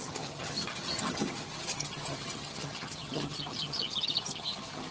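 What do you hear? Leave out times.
Zwartbles sheep and lambs jostling and eating at a feed trough: a steady run of small knocks, shuffles and rustles from hooves, wool and the trough, with small birds chirping in the background.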